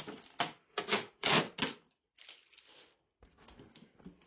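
Adhesive transport tape being peeled off a dehumidifier's plastic casing: about five short ripping strokes in the first two seconds, then only faint handling noise.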